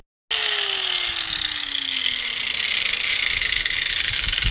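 Handheld power tool cleaning rust and paint off a steel truck rim to prepare it for welding: a steady hiss of abrasion against the metal, with a motor tone that falls in pitch over the first few seconds.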